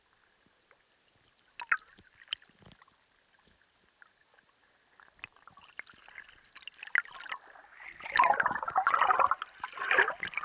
floatng a hydrophone, Rovinj
catching wave sounds on the rocks